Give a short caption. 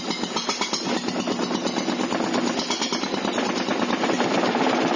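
A few light clinks.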